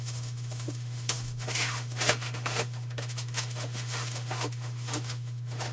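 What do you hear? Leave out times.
Plastic shrink wrap being cut and peeled off a sealed trading card box: irregular crackling and short tearing sounds of the film, over a steady low electrical hum.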